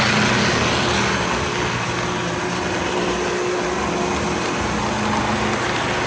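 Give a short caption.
Lionel O gauge model train running on three-rail track.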